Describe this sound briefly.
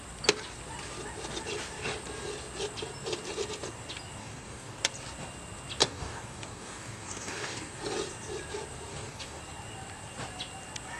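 Chickens clucking, with a rooster crowing, over a few sharp metal clicks and scrapes from a wok as fried eel pieces are lifted out of it.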